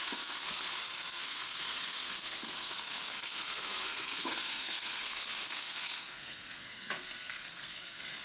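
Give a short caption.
Chicken pieces frying in a pot.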